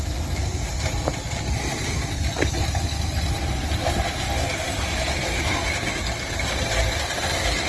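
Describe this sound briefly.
A 16mm-scale live-steam Roundhouse D Class Garratt locomotive running on garden railway track under steam.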